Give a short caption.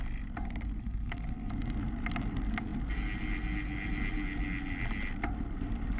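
Wind buffeting the microphone of a camera on a moving bicycle, with the bicycle's rolling noise, a loud steady rumble.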